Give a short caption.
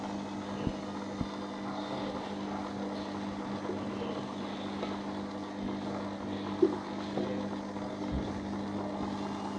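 Laboratory bench mixer's electric motor running steadily with a constant hum, its paddle turning through a bowl of mortar paste, with a few sharp clicks.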